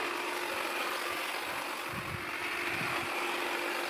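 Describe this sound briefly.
Black+Decker GTC18504PC 18V cordless hedge trimmer running, its electric motor and reciprocating blades buzzing steadily as they cut through a leafy hedge.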